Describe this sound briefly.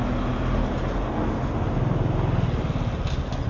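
Street traffic: car engines passing at low speed over steady road noise.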